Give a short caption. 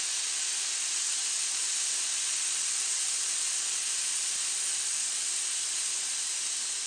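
Plasma cutter cutting through half-inch steel.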